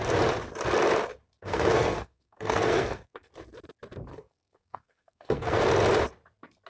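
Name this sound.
sewing machine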